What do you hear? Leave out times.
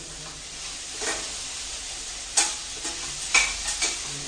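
Steel kitchen utensils clinking against steel cookware, a handful of sharp metallic clinks with a short ring.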